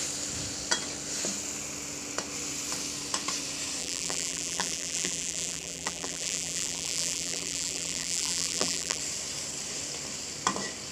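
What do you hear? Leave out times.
Ground chili, shallot and garlic spice paste sizzling in hot oil in a wok as it is sautéed until fragrant, stirred with a metal spatula. The steady sizzle is broken by scattered sharp clicks and scrapes of the spatula against the pan.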